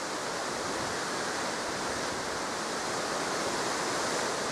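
Whitewater of a mountain stream rushing steadily over rocks, a loud even hiss with no letup.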